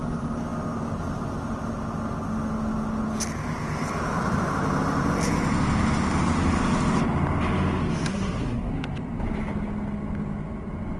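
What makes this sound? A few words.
bus engine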